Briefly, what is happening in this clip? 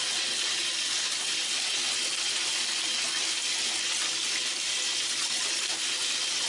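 Bath tap running steadily into a filling bathtub, water splashing into water.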